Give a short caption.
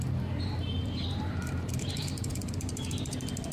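A failed refrigerator start relay being shaken by hand, its broken insides rattling in a fast run of dry clicks.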